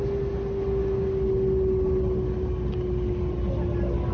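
Electric commuter train running, heard from inside the carriage: a low rumble with a steady motor whine that slowly drops in pitch as the train slows, and fades out near the end.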